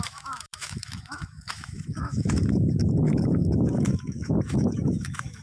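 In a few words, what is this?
footsteps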